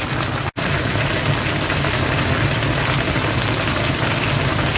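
Spicy Korean tofu stew (dubu-jjageuri) bubbling in a shallow pan, a steady simmering noise with a split-second gap under a second in.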